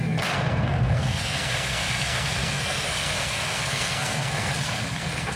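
A tank's engine drone, then a sudden loud blast about half a second in, followed by a steady rushing noise as dust and smoke engulf the scene.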